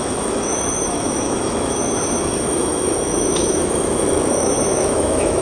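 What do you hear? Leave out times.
Forest insects.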